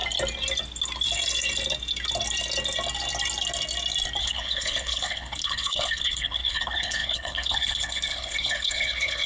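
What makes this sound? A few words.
pouring water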